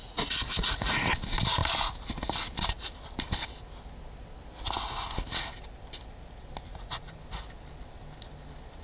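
Close handling noise on the webcam's microphone: a quick run of knocks and rubs in the first two seconds, then scattered clicks and a short hiss about five seconds in.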